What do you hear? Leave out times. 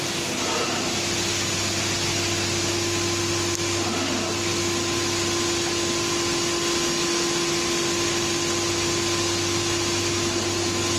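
Biesse Rover C 6.50 CNC machining centre running: a steady whine from its router spindle over a constant machine hum and noise.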